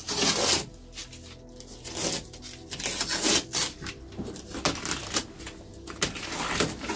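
Masking tape and masking paper being pulled off a freshly painted panel: irregular rustling and tearing strokes, several a second, with crumpling.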